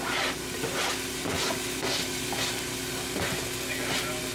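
Diced jalapeño scraped by hand off a flexible plastic cutting mat into a stainless steel pan of butter: a run of short scrapes and taps, the sharpest about two seconds in, over a light sizzle and a steady low hum.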